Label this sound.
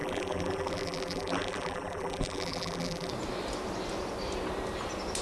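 bird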